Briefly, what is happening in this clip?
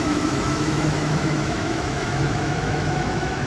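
Alstom-Matra MPL85 rubber-tyred metro set 321-322 pulling out of the station and running off into the tunnel: a steady running noise with several whining tones that slowly fall in pitch. This set, like 323-324, makes a traction noise different from the rest of the fleet.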